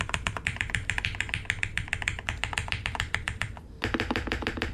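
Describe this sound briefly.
Mechanical keyboard typing on a Jelly Epoch board fitted with broken-in, lubed Cherry MX Black Hyperglide linear switches on an aluminium plate and soldered PCB, under IFK Hive keycaps.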